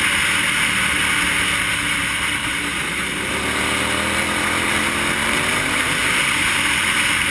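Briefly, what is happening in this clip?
KTM motorcycle engine running under way, its revs rising and falling with the throttle, over a steady rush of wind at the helmet.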